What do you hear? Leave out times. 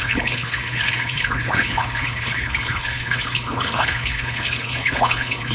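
Aquarium water splashing and dripping where a submerged pump churns the tub's surface, with small scattered plinks over a steady low hum.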